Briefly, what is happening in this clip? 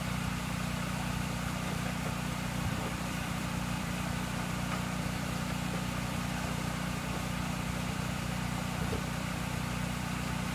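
Engine-driven band sawmill running, a steady drone that holds at one level.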